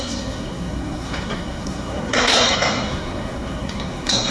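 Sharp metal clanks as a steel pipe fitting with hose is handled and fitted into the flanged end of a railway axle housing: a cluster of knocks about two and a half seconds in and a single clank near the end, each ringing briefly, over a steady workshop hum.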